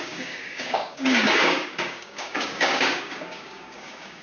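Rustling and clattering handling noises in a few short bursts, the loudest about one and a half seconds in, with a brief murmur of voice.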